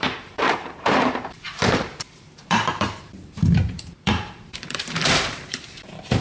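Kitchen cabinet doors and ingredients such as cans and packages being taken out and set down on a counter: a string of knocks and thuds with some scuffing and rustling.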